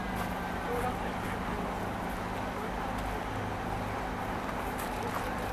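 Steady hum of city traffic, with people's voices faintly in the background.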